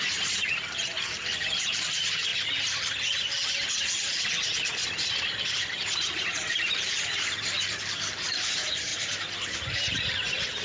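A large mixed roost of egrets and cormorants calling at once: a dense, continuous chatter of many overlapping squawks and squeals.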